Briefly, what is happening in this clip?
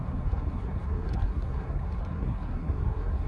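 Turbocharged BMW M50 straight-six running at low revs in a high gear, heard inside the car's cabin as a steady drone with road noise.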